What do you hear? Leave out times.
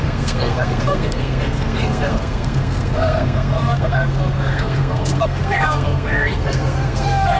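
A woman talking over a steady low hum.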